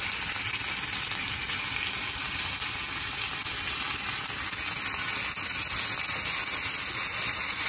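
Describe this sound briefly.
Skewered paneer seekh kebabs sizzling in oil on a grill pan, a steady hiss.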